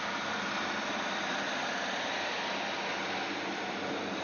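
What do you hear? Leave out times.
Class 150 Sprinter diesel multiple unit running past close by, its diesel engines and wheels on the rails growing steadily louder as it comes near.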